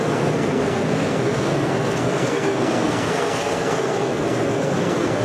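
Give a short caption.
A pack of UMP dirt modified race cars running laps on a dirt oval: many V8 engines blending into one dense, steady engine noise, its pitch wavering up and down as the cars circle.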